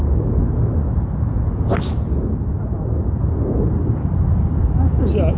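A driver striking a black matte Volvik Vivid golf ball off the tee: one sharp crack about one and a half seconds in, over a steady low rumble of wind on the microphone.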